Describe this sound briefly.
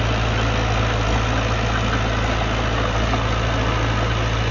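Heavy earthmoving machine's diesel engine running steadily, with a deep, even drone throughout.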